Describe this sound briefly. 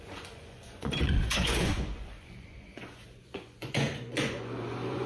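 A door being moved and shut.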